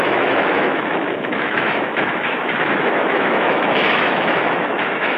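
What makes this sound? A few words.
gunfire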